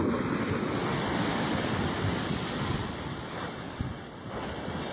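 Wind buffeting the microphone in low, fluttering gusts over the wash of surf breaking on a beach.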